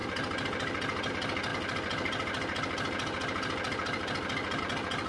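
New Holland tractor's diesel engine idling steadily with a fast, even beat, running again after it had refused to start.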